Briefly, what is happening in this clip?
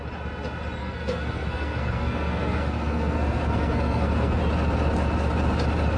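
Diesel locomotive running steadily during shunting, with two short horn toots.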